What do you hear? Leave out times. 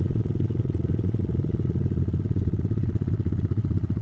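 A 2020 Honda Grom's 125 cc single-cylinder engine running while the bike is ridden.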